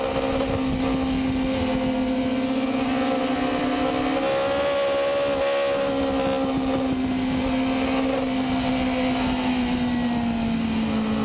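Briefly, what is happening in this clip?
Onboard sound of a superbike's engine running hard on track: a loud, steady engine note that sinks slowly through a long corner and climbs again as the bike accelerates.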